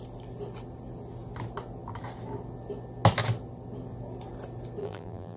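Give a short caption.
Scattered light clicks and knocks of hands handling things at a kitchen counter.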